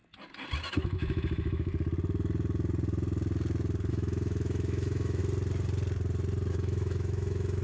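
250 cc enduro motorcycle engine running as the bike rides a snowy forest trail. It comes in about half a second in and then holds a steady, even pitch.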